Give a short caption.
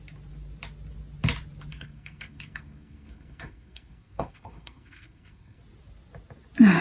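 Small laser-cut plywood kit pieces clicking and tapping as they are handled and pressed together by hand.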